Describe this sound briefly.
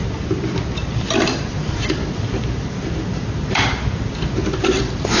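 Mostly near silence, broken by a few sharp, scattered clicks of a metal palette knife against brass marquetry as it is worked under the lifting inlay.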